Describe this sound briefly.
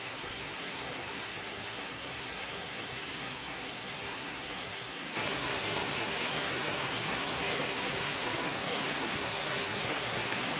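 Rushing river water over rocks, a steady noise of white water.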